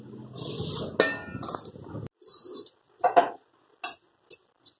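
Stainless-steel bowls and a steel tumbler being handled, knocking and clinking against each other. One strike about a second in rings on briefly, and a few short separate clinks follow, the loudest a little after halfway.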